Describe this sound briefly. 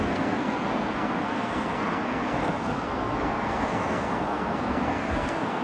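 Steady rushing of wind over the microphone and road noise while cycling.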